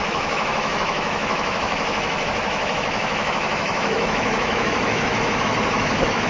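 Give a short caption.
Piston air compressors driven by electric motors, running with a loud, steady mechanical clatter and hum.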